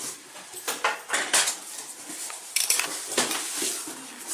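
Cardboard packaging being handled as a box is opened by hand: an irregular string of short knocks, scrapes and rustles as flaps and inner cardboard pieces are pulled back.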